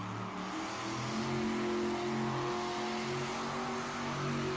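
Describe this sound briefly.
Monster truck engine revving hard.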